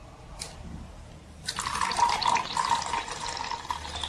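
Vinegar poured from a plastic cup into a bowl: a splashing trickle that starts a little under two seconds in and lasts about two and a half seconds.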